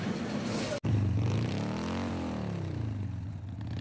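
A motorcycle engine idling, then revved once: the pitch rises for about a second and falls back to idle.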